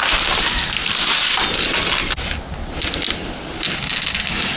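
Clear plastic bag crinkling and rustling as the tubes and parts of a hand fluid pump are pulled out of it, then a few light clicks and taps as the plastic pump parts are handled.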